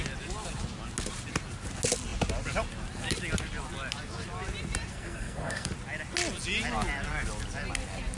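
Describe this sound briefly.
A handful of sharp, single smacks of roundnet balls being struck.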